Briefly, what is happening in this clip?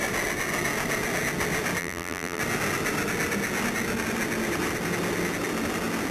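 A 16mm-scale garden railway train running on its track: a loud, steady mechanical running noise with a high hiss and a lower hum that shifts in pitch.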